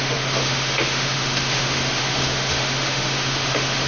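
Sharp wood chisel paring thin shavings off a glued wooden plug in a guitar headstock, heard as a few short ticks, the clearest about a second in and another near the end, over a steady low hum.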